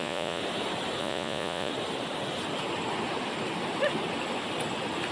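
Shallow river rushing over rocks and small rapids, a steady even hiss of flowing water, with one brief sharp sound about four seconds in.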